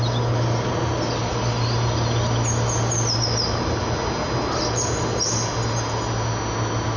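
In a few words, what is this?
songbird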